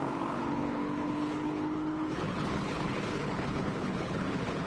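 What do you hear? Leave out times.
BMW M3 engine heard from inside the cabin.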